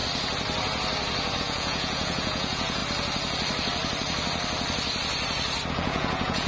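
Engine-driven circular sawmill blade ripping a long mahogany beam: the engine runs steadily with a rapid, even pulse beneath the dense noise of the blade cutting and throwing sawdust. The sound shifts slightly a little over five and a half seconds in.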